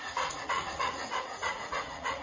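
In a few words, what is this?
dog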